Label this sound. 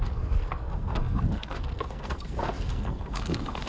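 wind and water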